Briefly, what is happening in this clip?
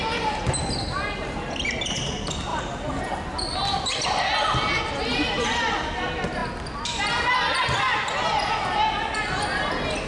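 Volleyball rally in a gymnasium: players and spectators calling out and cheering, with the ball being struck and bounding, echoing in the large hall.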